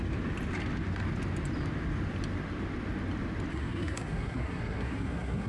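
Steady low outdoor rumble, like wind or distant traffic, with scattered faint crisp clicks of cats crunching dry kibble.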